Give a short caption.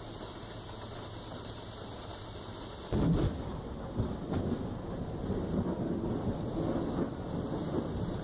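Steady rain during a thunderstorm.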